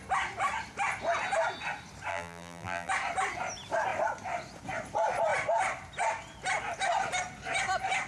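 Border collie barking rapidly and repeatedly during an agility run, about two or three short barks a second with no let-up.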